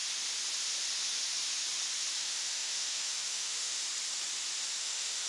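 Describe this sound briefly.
Waterfall rushing.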